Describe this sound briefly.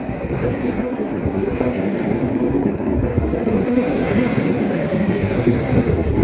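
Koleje Mazowieckie electric multiple unit running past close by, its wheels rumbling on the rails.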